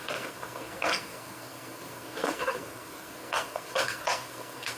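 Small clear plastic storage boxes with snap latches being handled and set down on a granite tile: a scatter of light plastic clicks and knocks, the sharpest three coming close together past the middle.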